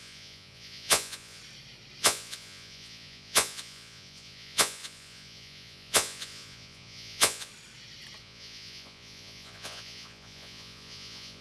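Tippmann M4 airsoft rifle fired single shots through a chronograph: seven sharp shots about a second and a quarter apart, each followed by a fainter click. It is a muzzle-velocity check with .32 g BBs reading around 473 fps.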